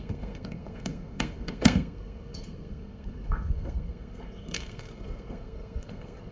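Scattered small clicks and taps of a screwdriver against a steam iron's plastic housing as screws are undone and the plastic parts are eased apart, the loudest click about one and a half seconds in.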